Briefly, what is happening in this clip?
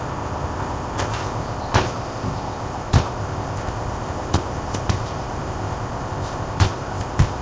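Basketball bouncing on a backyard court.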